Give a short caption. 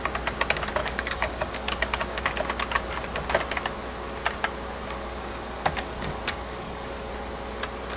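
Typing on a computer keyboard.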